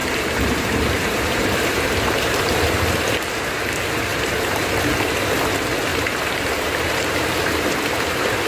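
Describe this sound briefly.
Heavy rain drumming on a tin roof, with runoff streaming off the roof edge.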